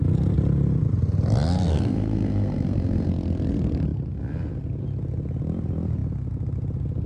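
Dirt bike engines running at speed on a group ride, the revs rising and falling as the riders work the throttle, with a sharp climb about a second in that then falls away.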